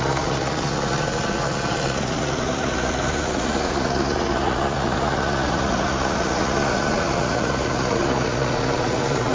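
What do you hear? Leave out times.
Sheriff's helicopter overhead, its rotor running with a steady drone.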